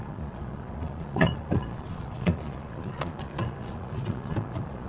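Hands refitting parts in a truck's engine bay: a scattered run of sharp plastic and metal clicks and knocks, the loudest a little under one and a half seconds in and again just under two and a half seconds in, over a steady low hum.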